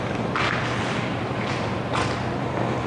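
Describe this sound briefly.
A few scattered footsteps of someone walking away, over a steady background hiss of shop room noise.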